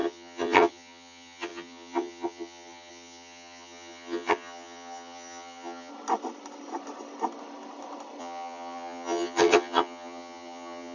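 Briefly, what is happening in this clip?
Wood being handled on a workbench: scattered knocks and taps over a steady low hum.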